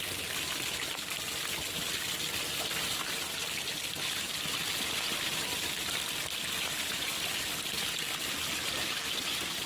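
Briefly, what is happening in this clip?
Water gushing steadily out of a tipped blue plastic drum as it is emptied together with a mass of live stinging catfish (shing) fry.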